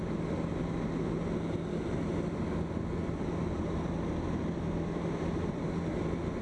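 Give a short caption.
Single-engine propeller airplane's engine and propeller droning steadily, heard from inside the cockpit.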